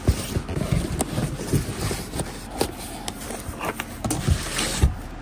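Cardboard boxes being handled: a white inner box sliding and scraping out of its outer cardboard shipping carton, with irregular rustling and several dull knocks.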